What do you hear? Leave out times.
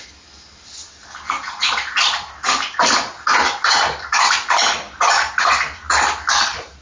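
Yellow Labrador retriever lapping water from a stainless steel bowl.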